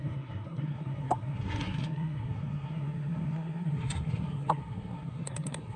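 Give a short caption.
Steady low rumble of road and engine noise inside a moving car's cabin, starting just after the opening.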